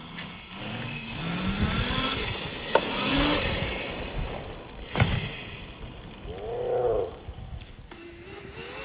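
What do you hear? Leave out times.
Razor RSF650 electric minibike with a 72 V, 5000–6000 W motor-kit conversion whining under throttle as it rides past: the motor's pitch rises and falls in a few glides as the rider accelerates into a wheelie and eases off.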